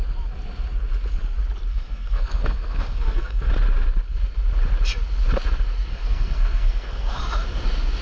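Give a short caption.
Stand-up paddleboard riding a wave: water rushing and splashing along the board, under a heavy rumble of wind on the microphone.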